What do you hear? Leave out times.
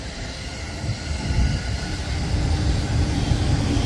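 JR Tokaido Line electric commuter train passing on the track.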